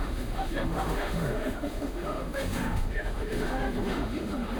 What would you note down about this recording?
(binaural) walking around stalls. lots of customers shopping on a local market on Saturday morning. vendors touting their goods, joking with customers. you are hearing a lot of people talking with the influence of Poznan dialect. It's especially strong among the elderly. Very distinctive dialect and can be heard basically only in Poznan.